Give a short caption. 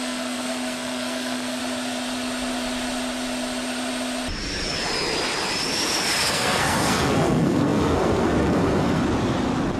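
Steady mechanical hum of an aircraft carrier's flight deck, with jets and deck machinery running.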